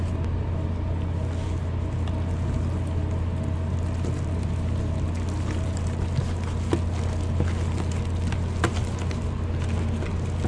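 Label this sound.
machine hum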